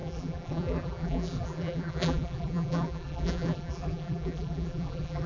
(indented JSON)
{
  "title": "neoscenes: Thai restaurant for lunch",
  "date": "2011-08-08 12:55:00",
  "latitude": "34.54",
  "longitude": "-112.47",
  "altitude": "1625",
  "timezone": "America/Phoenix"
}